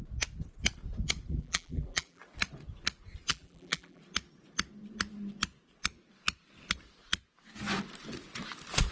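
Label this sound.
clicks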